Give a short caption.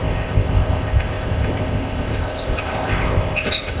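Norfolk Southern diesel locomotive's air horn sounding a series of blasts.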